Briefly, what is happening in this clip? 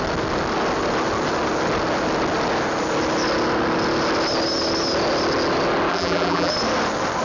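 Racing go-kart engine at full throttle, heard from on board, its pitch climbing steadily as the kart gathers speed, under a loud rushing hiss.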